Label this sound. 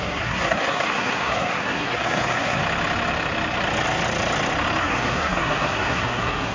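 diesel engine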